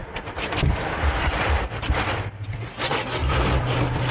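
Handling noise as an appliance is picked up and moved: a sharp knock at the start and another about a second in, then rustling and scraping. A low steady hum comes in about halfway through.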